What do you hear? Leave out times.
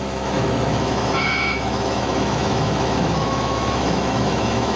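Tormach PCNC 1100 spindle turning a carbide end mill through 6061 aluminium, pushed at a fast feed.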